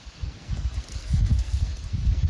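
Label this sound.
wind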